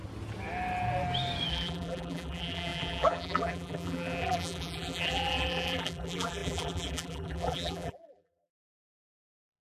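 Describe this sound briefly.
Goats and sheep bleating.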